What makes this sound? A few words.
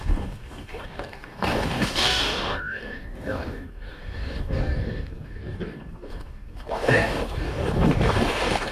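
fish splashing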